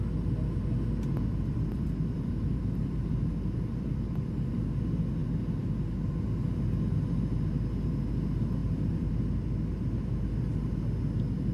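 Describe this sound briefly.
Boeing 737 cabin noise: the steady low roar of the jet engines and airflow, with a faint constant hum.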